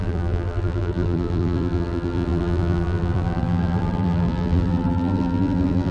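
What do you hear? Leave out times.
Suzuki GSX-R 750 K4's inline-four engine pulling away and accelerating.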